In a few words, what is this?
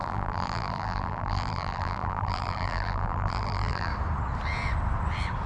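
bird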